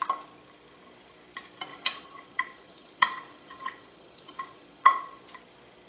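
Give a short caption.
Metal kitchen tongs clinking against a bowl as chicken wings are turned in garlic hot sauce. The clinks are sharp, irregular and ring briefly.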